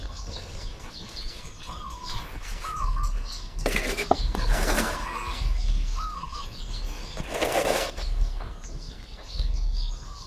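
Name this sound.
potting mix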